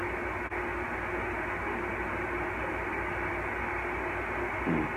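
Steady background hiss with a thin steady tone and a low hum: the recording's noise floor, with no distinct event. A short faint sound occurs just before the end.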